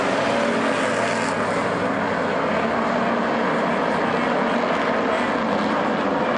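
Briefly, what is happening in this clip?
A pack of WISSOTA Street Stock race cars running at racing speed, their V8 engines making a loud, continuous drone. It swells and fades several times as cars pass close by.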